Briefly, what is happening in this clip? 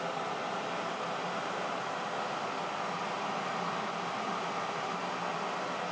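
Steady electrical hum and fan noise from the milling machine's Siemens drive cabinet.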